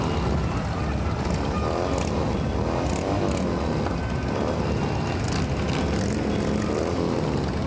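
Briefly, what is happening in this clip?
A procession of large cruiser and touring motorcycles riding past at low speed, their engines running in a steady, overlapping rumble. The pitch rises and falls as individual bikes pass close by.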